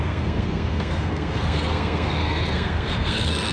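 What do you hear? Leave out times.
Steady low roar of water pouring through a dam's open spillway gates, even in level throughout.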